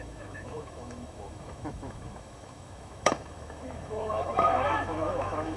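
A slowpitch softball bat hitting the ball: one sharp crack about halfway through, followed by voices calling out.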